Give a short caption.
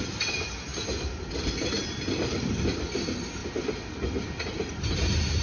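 Norfolk Southern freight cars rolling past: a steady rumble and rattle of steel wheels on rail, with thin, high wheel squeals over it.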